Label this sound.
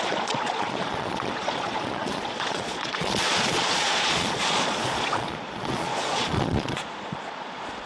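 boat, footsteps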